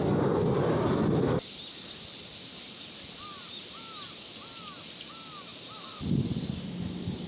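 Jet noise from an ANA Boeing 737 passing overhead, a low rushing sound, cut off sharply about one and a half seconds in. A bird then calls five times in quick succession over a quiet background. A low rushing noise comes back near the end.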